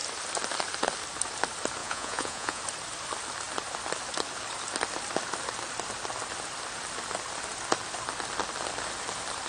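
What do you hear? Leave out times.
Rain falling steadily on a muddy puddle and on garden foliage: an even hiss dotted with many small ticks of single drops striking the water.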